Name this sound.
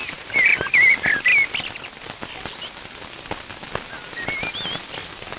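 rain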